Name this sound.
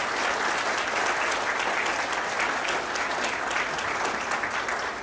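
audience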